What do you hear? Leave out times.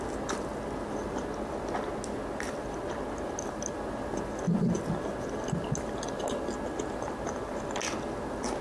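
Close-miked chewing of saucy grilled chicken and chewy rice cake off a skewer: many small wet mouth clicks and smacks.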